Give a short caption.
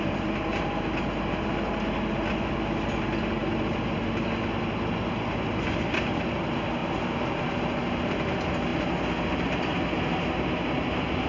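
Interior sound of a Scania N230UD Omnicity double-decker bus at speed: its five-cylinder diesel engine drones steadily under loud road and tyre noise, with a few light knocks from the body.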